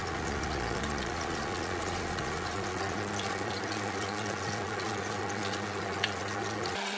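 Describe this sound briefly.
Water boiling in pots on a stove: a steady rushing, bubbling noise over a constant hum.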